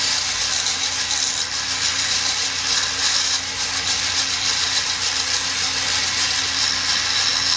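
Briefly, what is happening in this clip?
Band saw running and cutting birch plywood: a steady, continuous whirring hiss.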